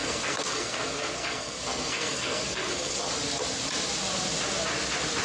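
Metal spatula scraping and knocking against a large metal wok while shredded cabbage, carrots, noodles and chicken are stir-fried and tossed. A few sharper clinks stand out, the loudest just under half a second in.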